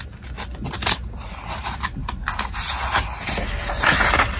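Page of a hardcover book being lifted, turned and pressed flat by hand: faint paper rustling with a few crisp clicks, the loudest near the end.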